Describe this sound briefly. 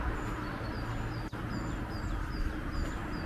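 Village street ambience.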